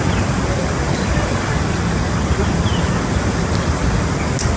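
Outdoor wind buffeting the microphone: a steady low rumble, with a few sharp clicks near the end.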